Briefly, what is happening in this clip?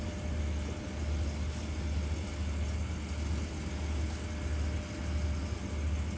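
Diesel engine of a standing passenger train idling steadily: a deep, even throb with a faint steady whine above it.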